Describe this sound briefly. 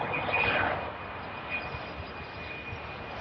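Bombardier CRJ-900 regional jet's turbofan engines running.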